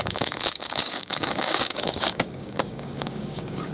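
Foil wrapper of a trading-card pack being torn open and crinkled: a dense crackle for the first two seconds or so, then fainter scattered rustling.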